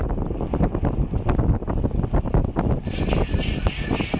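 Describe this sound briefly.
Wind buffeting the microphone of a bike-mounted camera while riding on a road, with road traffic underneath.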